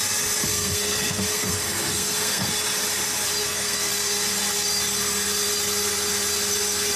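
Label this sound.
motor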